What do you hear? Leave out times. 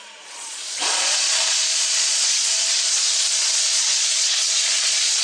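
Sin Shine electric air duster blowing air into a desktop computer case: a loud rush of air over a steady motor whine.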